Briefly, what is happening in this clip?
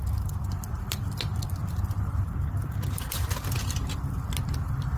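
Wood campfire crackling: about half a dozen sharp pops spread out over a low, steady rumble.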